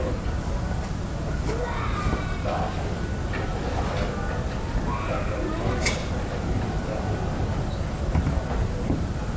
one minute for this corner: Za tremi ribniki and Sprehajalna pot
Maribor, Slovenia, 25 August 2012, 20:51